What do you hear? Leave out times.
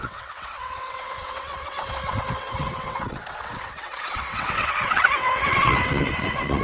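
Radio-controlled hydroplane boat's motor running at speed on the water.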